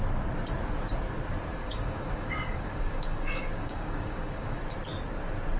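Computer mouse clicking: about nine light, sharp clicks at uneven intervals over a faint steady background.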